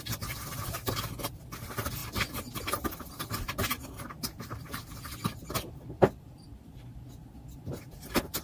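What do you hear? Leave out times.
A wooden spoon stirring damp coffee grounds in a glass bowl: a faint, gritty scraping with many small clicks of the spoon against the glass.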